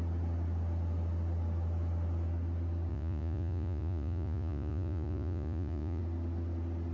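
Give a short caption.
Turboprop engines and propellers of a twin-engine commuter plane droning steadily, heard inside the cabin during the climb after takeoff.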